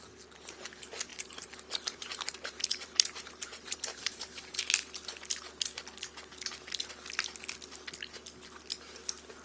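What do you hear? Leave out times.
Close-miked eating: biting into and chewing curried giant freshwater prawns by hand, a steady run of wet mouth clicks and smacks with some crunching of shell. A faint steady hum sits underneath.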